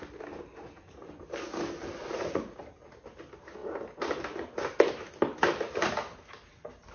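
Clear plastic blister packaging of a toy figure crinkling and crackling as it is pulled open by hand, with a stretch of rustling about two seconds in and a denser run of sharp crackles from about four to six and a half seconds in.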